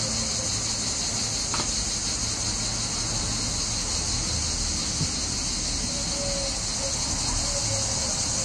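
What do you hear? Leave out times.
Cicadas droning steadily at a high pitch, over a low hum, with a couple of faint clicks.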